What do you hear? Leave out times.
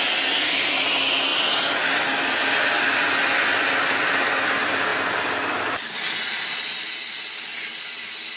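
Bissell Slim Steam (BA-BS2233S) steam cleaner jetting steam from its nozzle in a steady, loud hiss.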